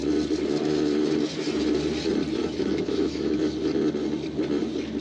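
Chairlift running: a steady whirring hum from the moving haul rope and sheaves, swelling and easing slightly in loudness.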